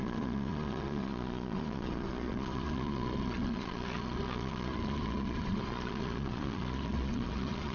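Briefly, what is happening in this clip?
Boat's pot-hauling winch running with a steady whine, hauling a lobster pot up on its rope.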